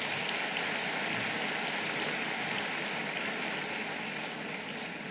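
Large audience in a hall applauding, a steady wash of many hands clapping that eases off slightly near the end.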